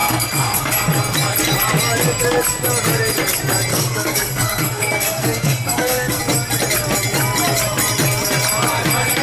Rotušės a., Kaunas, Lithuania - Hare Krishna chant
A group of krishnaites marching and chanting their regular Hare Krishna chant accompanied by drums and percussion. I walk a circle around the gathering before they march away towards Vilnius street. Recorded with ZOOM H5.
Kauno apskritis, Lietuva, March 2020